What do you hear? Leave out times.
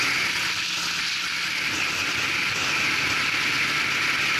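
Racing kart engine running under way at speed, mixed with rushing wind on the onboard microphone.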